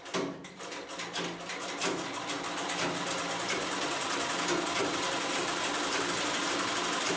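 Black domestic sewing machine starting up about half a second in and then stitching at a steady speed, a rapid even clatter of the needle and mechanism, as piping is sewn onto a fabric pocket.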